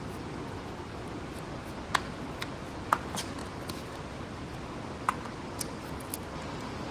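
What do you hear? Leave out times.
Scattered, irregular sharp metallic clicks and clinks of tools and bolts as the front gear plate is unbolted and worked off a Caterpillar 3406E diesel engine block, over a steady low hiss.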